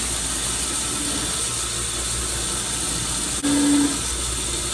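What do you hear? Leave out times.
Electric belt grinder running steadily with a low motor hum and a constant hiss, grinding down the edge of a work boot's sole to square it off.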